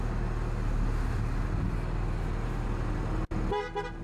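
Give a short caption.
A 2009 Mini Cooper Clubman S idling steadily, heard from the cabin.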